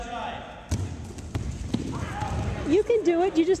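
A few dull thuds of bodies and knees landing on foam wrestling mats during a takedown drill, with people talking over them.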